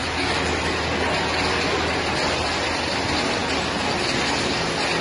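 Steady machinery noise: a continuous rushing hiss with a low hum underneath, unbroken throughout.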